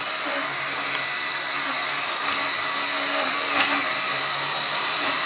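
Gyro flywheel spinning inside the rear wheel of a SkyRC 1/4-scale RC motorcycle: a steady whir with a faint wavering hum under it and a couple of light clicks. It is running too fast, which the owner puts down to the controller driving it flat out.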